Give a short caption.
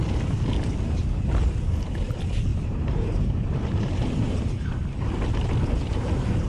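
Wind buffeting an action-camera microphone as a mountain bike rides fast down a dirt trail, with the tyres rumbling over the ground and the frame and parts rattling and knocking over bumps and jumps.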